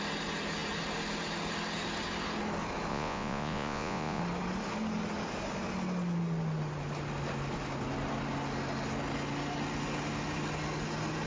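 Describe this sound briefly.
1984 Audi 4000 race car's engine running hard under load, heard from inside its stripped cabin.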